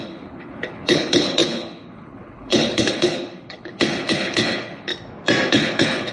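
Steel hammer striking an old bearing race used as a driver, pressing a new bearing race into a wheel hub. The blows are sharp and metallic with a ringing tone, and come in quick groups of two to four.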